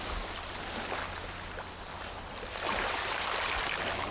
芙蓉澳, Nangan Township - Small beach
Small beach, Small pier, Birds singing, Sound of the waves
Zoom H6+ Rode NT4